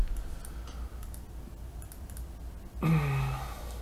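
A thump with sharp clicks right at the start, a few light clicks after it, then a man's short, low, steady hum near the end.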